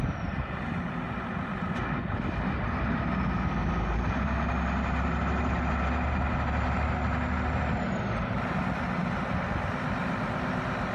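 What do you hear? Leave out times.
Diesel engine of a 2002 Mercedes-Benz Unimog U2150L running as the truck manoeuvres.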